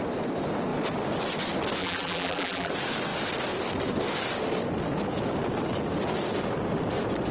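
Car driving at highway speed: a loud steady rush of road noise and wind buffeting the microphone, with a thin high whistle wavering in the second half.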